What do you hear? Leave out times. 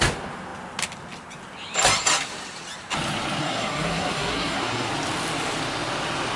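A few knocks and thumps as bags and buckets are set into the bed of a Nissan pickup truck.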